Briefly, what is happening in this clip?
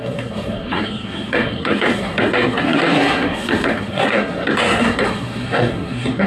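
Plate and bowl clinking and knocking as food is handled and eaten by hand.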